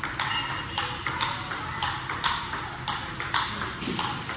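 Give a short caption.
Table tennis rally.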